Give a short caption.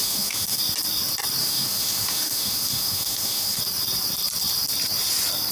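Insects keeping up a steady, high-pitched chorus.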